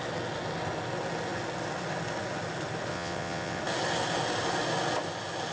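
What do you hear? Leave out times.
BRS-3000T titanium canister stove burner running.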